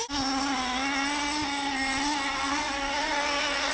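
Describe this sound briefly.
Traxxas Slayer Pro's TRX 3.3 nitro engine running hard as the RC truck laps the track. Its high buzzing pitch climbs and falls again and again as the throttle opens and closes.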